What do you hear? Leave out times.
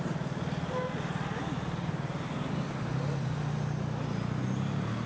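City street traffic with a vehicle engine running close by.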